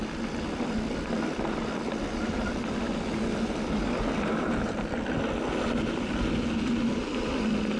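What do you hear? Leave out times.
Steady wind rush buffeting an action camera's microphone as a mountain bike rides fast downhill on a dirt and gravel trail, mixed with the rumble and rattle of the tyres and bike over the rough surface.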